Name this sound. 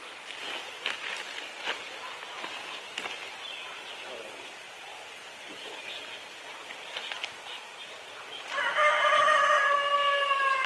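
rooster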